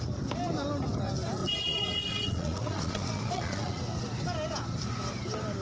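Busy market bustle: people talking and traffic going by, with a vehicle horn sounding once for about a second, roughly two seconds in.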